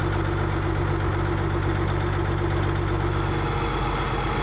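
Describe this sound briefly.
Case 2294 tractor's diesel engine running under load as it pulls a Hesston 4900 big square baler, with the baler's machinery running.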